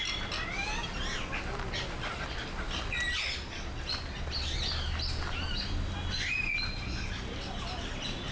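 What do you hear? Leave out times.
Parrots squawking, with many short harsh calls and rising and falling whistles overlapping one another.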